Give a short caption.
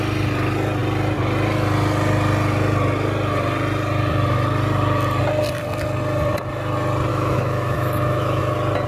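Kohler Command Pro 9.5 hp single-cylinder engine on a log splitter running steadily after a carburetor cleaning.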